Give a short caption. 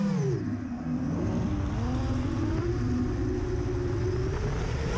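Quadcopter drone's electric motors and propellers humming steadily.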